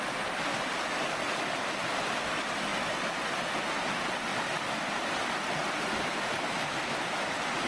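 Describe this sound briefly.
Stream water rushing down a natural rock waterslide, a steady, unbroken noise.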